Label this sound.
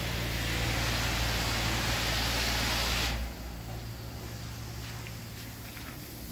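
pressure washer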